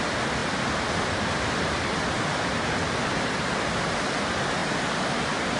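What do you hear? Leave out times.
Water pouring down a stepped stone dam spillway and churning in the pool below: a steady, even rush with no breaks.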